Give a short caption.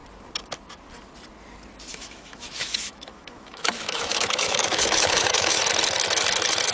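Antique hand-crank Vesta sewing machine running and stitching.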